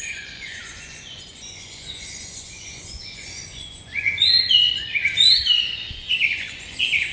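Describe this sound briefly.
Songbirds singing and chirping in a busy chorus of short, quick notes and fast runs of repeated down-slurred notes, with no pause.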